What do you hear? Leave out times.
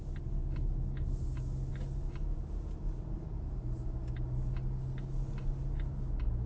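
Road and engine rumble inside a Volvo XC40's cabin while driving, picked up by a Garmin Dash Cam Mini's built-in microphone.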